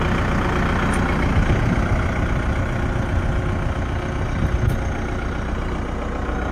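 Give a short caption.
Kubota tractor's diesel engine idling steadily.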